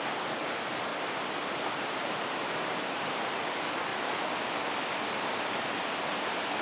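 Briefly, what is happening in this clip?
A rocky mountain stream rushing steadily, an even hiss of water.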